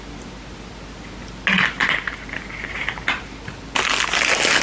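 A few sharp clicks and knocks of a ceramic dish and chopsticks being set down on a table, then from about four seconds in a dense crinkling of packaging being handled.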